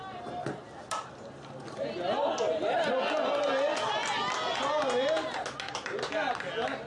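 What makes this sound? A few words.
crowd cheering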